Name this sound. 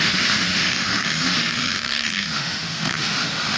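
motocross bike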